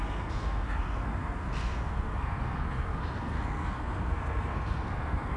Thamesmead, UK - Southmere 2
Recorded with a stereo pair of DPA 4060s and a Marantz PMD 661